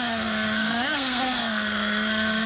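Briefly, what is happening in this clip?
Small single-cylinder nitro glow engine of a TLR 8IGHT 4.0 1/8-scale buggy idling steadily at a high pitch.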